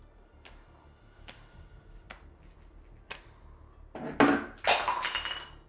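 A drinking glass knocked off a table shatters on a tile floor about four seconds in: two loud crashes, the second trailing off in tinkling shards. It follows four light taps.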